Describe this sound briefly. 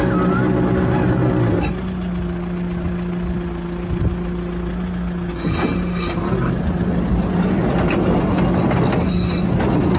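Steady hum of a Kia Bongo3 K2700 ladder truck running its engine-driven hydraulic system, with occasional clunks and rattles from the ladder and its roller carriage.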